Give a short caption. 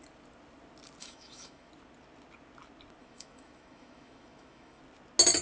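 Glass and tableware handling: a glass tea maker knocks and clinks as it is set down on a countertop.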